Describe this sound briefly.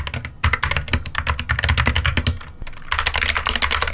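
Typing on a GamaKay MK61 keyboard with stock, unlubricated Gateron optical yellow linear switches.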